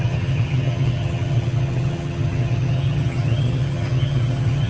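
A steady low hum with faint, short high chirps repeating roughly every half second from about two and a half seconds in.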